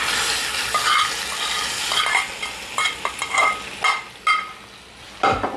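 Hot oil with freshly roasted white sesame seeds poured from a small frying pan into thick tamarind chutney, sizzling as it hits (a tempering). The sizzle lasts about two and a half seconds, then a metal spoon scrapes and clinks against the pan to get the last seeds out, with a knock near the end.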